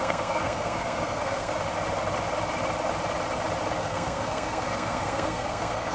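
Yamaha 60 hp outboard motor from 2001 idling steadily while its carburettor air mixture is being adjusted.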